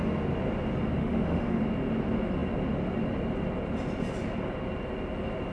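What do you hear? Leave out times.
KiHa 11 diesel railcar standing at a station with its diesel engine idling steadily, heard from inside the passenger cabin as a constant hum with a thin high whine.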